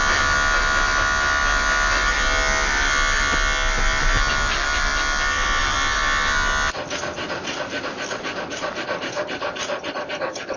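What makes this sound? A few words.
pet clippers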